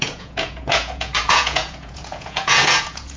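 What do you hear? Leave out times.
Sharp clicks and taps of a metal Upper Deck Premier card tin being handled and opened.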